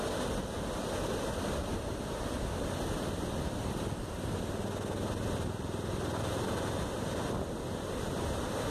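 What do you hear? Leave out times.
Steady rushing roar of a high-pressure water jet shooting from a dam's bottom outlet pipe and spraying down into the river below.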